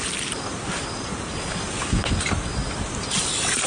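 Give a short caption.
Water splashing as rice-washing water is drained by hand from an aluminium pot.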